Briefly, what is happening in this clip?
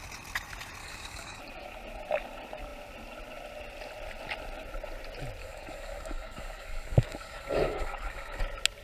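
Muffled water noise heard through an underwater camera housing: sloshing and bubbling.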